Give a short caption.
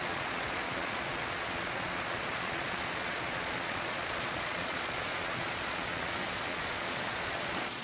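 Steady rush of a rocky mountain creek flowing over boulders, an even hiss without a break.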